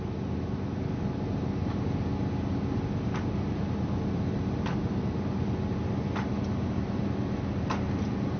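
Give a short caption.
Crane engine running steadily with a constant low hum while it lowers a cut concrete beam section, a few faint clicks over it.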